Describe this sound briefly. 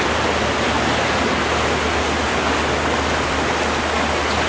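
The Orange River in flood, its fast brown water rushing steadily past the concrete piers of a railway bridge.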